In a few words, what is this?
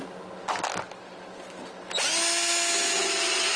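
drill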